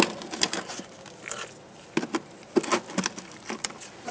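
Plastic push-pin retainer in a wheel-well liner being pried out with a trim tool: a sharp plastic click about a quarter second in, then scattered lighter clicks and taps as the pin's center and outer part are worked free.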